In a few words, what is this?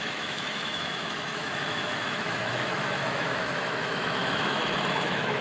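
vehicle engine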